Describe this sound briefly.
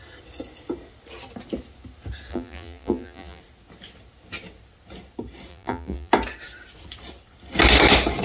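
A tire being worked onto a small wheel rim by hand.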